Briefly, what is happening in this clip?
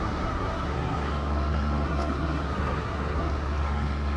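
Large car ferry Orange Osaka's engines running as a steady low drone.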